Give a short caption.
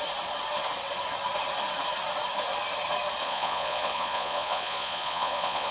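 Large sawmill band saw running its blade through a timber slab.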